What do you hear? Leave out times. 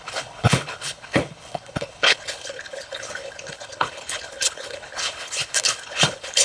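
A knife splitting and shaving thin bamboo strips by hand, making irregular scraping and sharp clicks of the blade on the bamboo.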